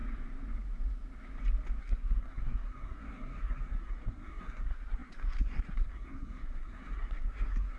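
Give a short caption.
Mountain bike riding fast down a rough dirt trail: steady wind rumble on the action camera's microphone over the rattle of tyres and frame on the ground.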